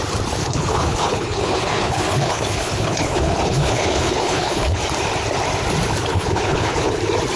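Steady rush of flowing river water, with a few short clicks and knocks scattered through it.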